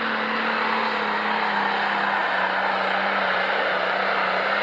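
Turbocharged diesel engine of a John Deere Pro Stock pulling tractor running flat out under full load as it drags the weight sled. It holds one loud, steady engine note.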